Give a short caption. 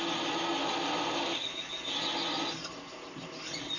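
Serdi 100 spindle driving a combination core drill and reamer through a worn valve guide in a Plymouth 318 poly cylinder head: a loud, steady cutting noise with a high whine.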